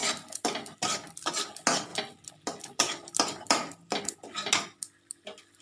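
Wooden spatula stirring thick spice masala in a kadai, with quick scraping and knocking strokes against the pan, about three a second, stopping about five seconds in.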